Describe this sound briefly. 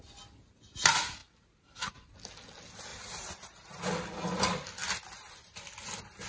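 Bubble wrap and plastic rustling and crackling as painted glass panels are lifted out of a cardboard box, with a few short knocks early on.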